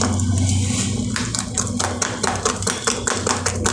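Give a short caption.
Thick gram-flour (besan) batter being beaten by hand in a steel bowl.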